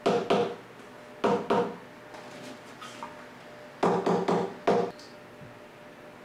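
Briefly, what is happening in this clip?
Sharp knocks at a workbench.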